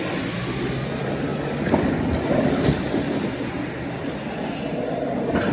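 Meitetsu electric train running on the rails: a steady rumble of wheels on track with a low hum under it for the first few seconds and a few short clacks.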